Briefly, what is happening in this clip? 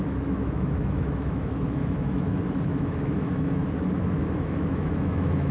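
Steady engine and tyre noise of a moving car heard from inside the cabin, a constant low rumble at cruising speed with no gear changes or horns standing out.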